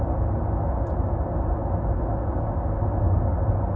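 Steady low rumble of engine and road noise inside a car's cabin.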